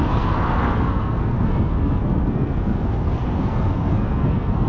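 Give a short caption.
Steady wind rush on a car-mounted microphone together with tyre and road noise from a car driving along a city street, with a few brief swells from passing traffic.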